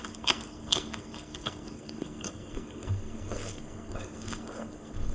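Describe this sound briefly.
Close-up mouth sounds of biting into and chewing a piece of raw king chilli.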